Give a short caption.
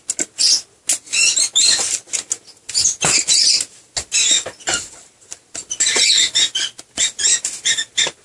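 A parrotlet digging and rummaging with its beak through loose seed in a clear plastic feeder, seeds rattling and scratching in irregular bursts with short pauses between.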